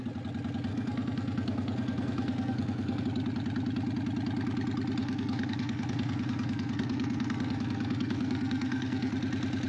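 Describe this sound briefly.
Honda Shadow Ace V-twin running loud through Vance & Hines Cruzer pipes with the baffles removed, idling steadily.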